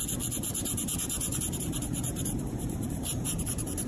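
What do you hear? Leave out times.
Green coloured pencil lightly rubbing back and forth on paper, a faint steady scratching of soft strokes, laying a light layer over yellow to blend them.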